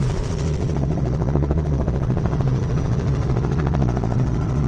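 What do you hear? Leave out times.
Tour helicopter in steady cruise flight, heard from inside the cabin: a constant, loud low drone of engine and rotors that does not change.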